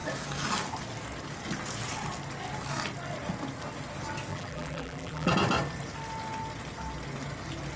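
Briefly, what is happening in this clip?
A spoon and a wooden spatula stirring thick curry in a stainless steel pan, with faint scrapes and clicks.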